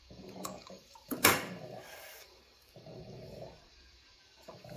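A sharp knock about one and a half seconds in, then a child drinking water from a glass, gulping in two short spells.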